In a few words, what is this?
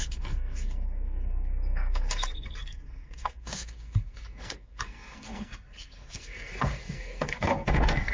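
car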